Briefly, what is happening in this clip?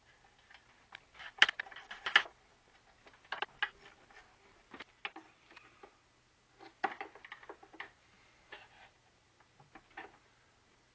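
Scattered metallic clicks and clinks of a hand tool working the valve-cover bolts on a Honda EU2000i generator's engine, coming in short clusters with pauses between.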